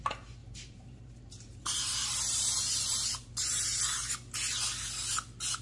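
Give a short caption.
Aerosol cooking spray hissing from the can onto a ceramic baking dish.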